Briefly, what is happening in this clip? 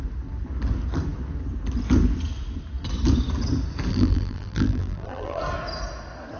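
Basketballs bouncing on a hardwood court, with many sharp bounces throughout, echoing in a large arena. Players' voices call out over the bouncing.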